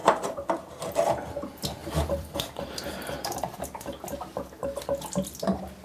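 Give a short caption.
Brass pipe fittings and a pipe wrench clinking and scraping at a water heater's drain port as a new 3/4-inch brass ball-valve drain assembly is screwed in and tightened. Irregular metallic clanks throughout.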